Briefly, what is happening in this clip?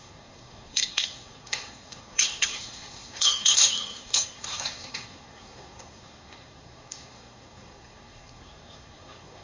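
A metal chain-link gate clanking and rattling as its latch is worked and it is opened.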